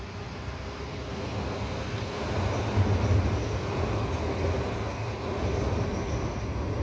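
Suburban passenger train crossing a railway bridge: a rumble of wheels on rails that builds, is loudest about two and a half seconds in, holds, and eases off near the end.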